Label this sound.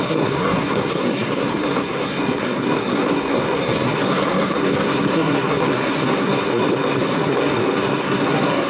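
coffee grinder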